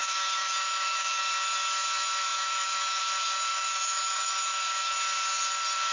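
Delta 36-5100 table saw running steadily while ripping a strip of plywood, a steady motor hum under the noise of the blade cutting.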